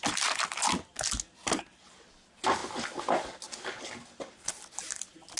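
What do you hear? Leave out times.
Hockey card pack wrappers and a cardboard box handled by hand.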